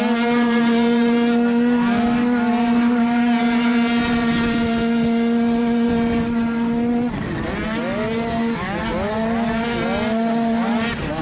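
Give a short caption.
49cc two-stroke dirt bike engine racing at high revs, holding a steady high pitch, with the revs dropping and climbing back up again several times through the gears.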